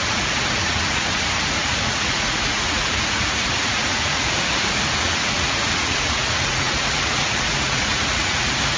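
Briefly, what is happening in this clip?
Steady rain, an even hiss that does not change, with a low hum that swells and fades at times.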